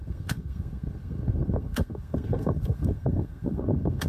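Camp hatchet splitting short lengths of dry wood into kindling: three sharp chopping strikes a second or two apart.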